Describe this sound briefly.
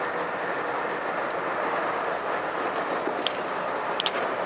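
Truck driving at road speed: a steady mix of engine and tyre noise, with a few short sharp clicks or rattles along the way.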